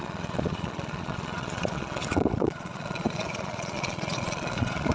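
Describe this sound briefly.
Small motorcycle engine running steadily at low revs while riding, a low even hum.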